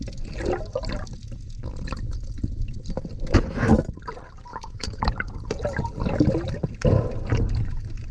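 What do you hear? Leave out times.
Water sloshing and gurgling, heard muffled from a camera underwater, with a low rumble and scattered clicks and knocks throughout.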